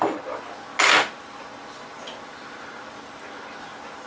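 Brief handling noises: a soft scuff right at the start, then one sharp click about a second in, over faint room tone.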